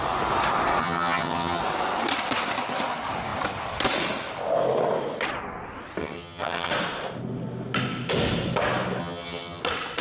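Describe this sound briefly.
Skateboard wheels rolling on smooth ground, broken by repeated sharp clacks of the board: tail pops and landings of flip tricks, with grinds and slides against ledges.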